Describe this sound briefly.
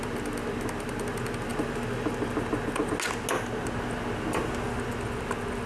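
A handful of sharp clicks and light taps from a Torx screwdriver working the screws of a mass airflow sensor out of a plastic airbox and from the plastic parts being handled.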